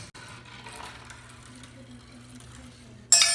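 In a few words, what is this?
marble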